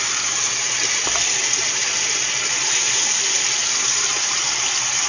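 Steaks searing in hot fat in a frying pan: a steady sizzle with a few faint crackles.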